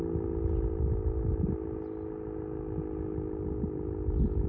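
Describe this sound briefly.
Sentry 10V rotating outdoor warning siren winding down after its alert, its chord of several tones sliding slowly lower in pitch and fading. A low rumble runs underneath.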